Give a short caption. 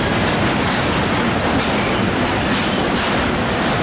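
Intermodal freight train of pocket wagons carrying lorry semi-trailers rolling past close by: a steady loud rumble of wheels on rail, with clacks over the rail joints and a faint high wheel squeal.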